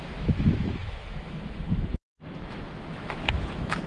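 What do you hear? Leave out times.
Wind buffeting the microphone over surf washing against a rocky shoreline.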